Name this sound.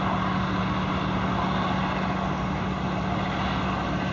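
tractor engine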